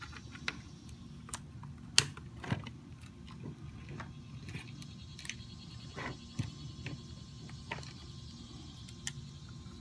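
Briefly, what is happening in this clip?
Handling noise of wire harnesses being fed through a hoverboard's metal frame: scattered light clicks and taps.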